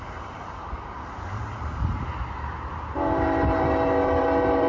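Approaching CN freight train led by a GE ES44AC diesel locomotive, heard as a low distant rumble, then the locomotive's air horn sounds about three seconds in: a steady multi-note chord held to the end.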